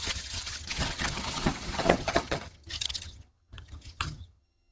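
Foil trading-card pack wrapper crinkling as it is torn open and handled, a dense crackle that dies away after about three and a half seconds, followed by a couple of short soft knocks about four seconds in.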